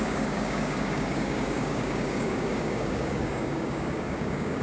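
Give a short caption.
Steady, loud drone of a container ship's engine-room machinery running, a continuous hum under a dense wash of mechanical noise.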